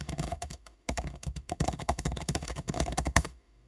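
Typing on a computer keyboard: a fast run of keystrokes with a brief pause about a second in, stopping shortly before the end.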